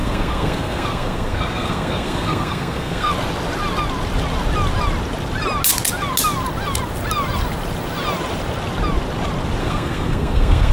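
A flock of birds calling over and over in short falling calls over a low steady rumble of idling engines and water, with two sharp clicks a little past halfway.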